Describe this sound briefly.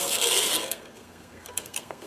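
A carburetor gasket being slid along two steel M6 threaded rods and pressed against the carburetor by hand.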